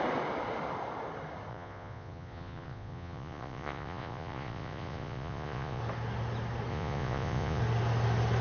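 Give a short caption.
DBR-class V8 diesel locomotive hauling a passenger train, loud engine and rail rumble building as it approaches.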